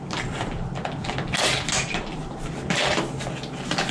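Hands rummaging in a fabric backpack's top pouch: a few short, irregular rustles and clicks, faint, as an item is worked out of the pouch.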